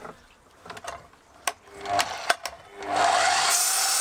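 A few knocks and clicks as wooden strips are handled on the saw, then about three seconds in an Evolution sliding mitre saw starts with a rising whine. Its blade drops into a stack of wooden strips, cutting them to length with a loud, steady saw noise.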